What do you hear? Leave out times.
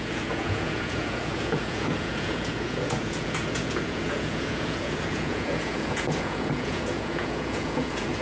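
Watermelon juice boiling hard in a pan, thick and bubbly: a steady bubbling hiss with scattered small pops and clicks, and a few louder ticks as a spatula stirs it.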